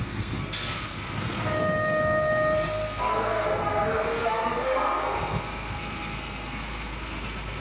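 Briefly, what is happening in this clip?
Diesel engines of tractor-trailer container trucks running as they manoeuvre at low speed.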